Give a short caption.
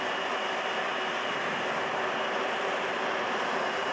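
Airbus A330-200's Rolls-Royce Trent 700 turbofan engines at idle while taxiing: a steady rushing noise with a steady high-pitched whine.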